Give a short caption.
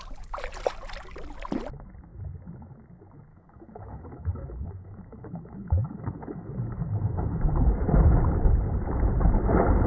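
A hooked fish thrashing and splashing at the water's surface on the line, in irregular bursts, with water sloshing. For a long middle stretch the sound turns dull, its high end cut off.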